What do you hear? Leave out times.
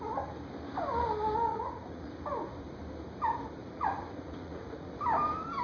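Chihuahuas at play giving a string of about six short, high-pitched yips and whines.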